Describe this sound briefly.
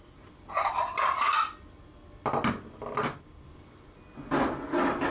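Ceramic dishes clinking and clattering on a stainless steel countertop.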